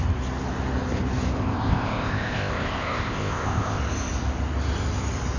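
Jeep Wrangler 4xe idling steadily, a constant low hum under an even outdoor hiss of wind and traffic.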